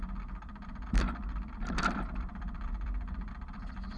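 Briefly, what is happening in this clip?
Bicycle riding noise: a steady low rumble.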